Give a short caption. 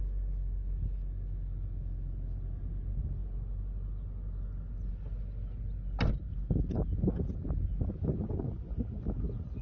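BMW 8 Series (E31) engine idling steadily, a low even hum heard from inside the cabin.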